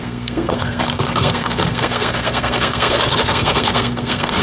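Foam brush dabbing thick black acrylic paint through a plastic stencil onto a journal page: a faint, rapid run of soft taps and scuffs that starts about half a second in.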